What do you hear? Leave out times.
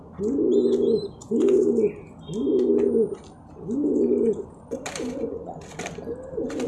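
Domestic pigeon cooing.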